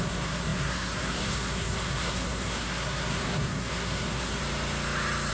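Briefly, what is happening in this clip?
Pressure washer running steadily, its water jet hissing against the car's painted body panels, the spray noise swelling and fading as the wand moves.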